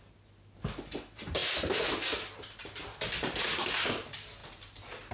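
Rottweiler making a quick run of short, breathy, noisy sounds during rough play with a kitten, starting about half a second in.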